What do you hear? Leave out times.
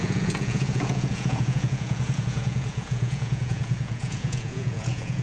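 An engine idling steadily with a fast, even pulse.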